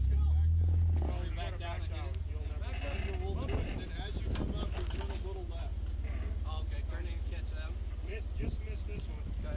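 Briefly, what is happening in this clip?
Jeep engine running at low revs as it crawls up a rock ledge.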